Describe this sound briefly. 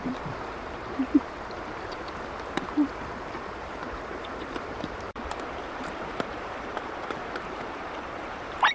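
Steady rush of a shallow river running over rocks, with scattered small clicks and taps.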